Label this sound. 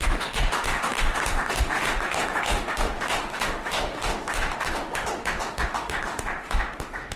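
applause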